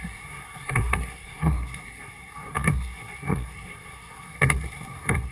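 Six-oared wooden pilot gig being rowed hard: each stroke brings two sharp knocks of the oars working against the thole pins. There are three strokes, about one every 1.8 seconds, over steady wind and water noise.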